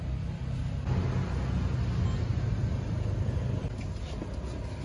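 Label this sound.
motor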